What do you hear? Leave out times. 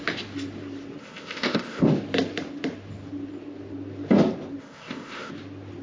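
Scattered light knocks and scuffs on a wooden floor from a cat pouncing and batting at a hand.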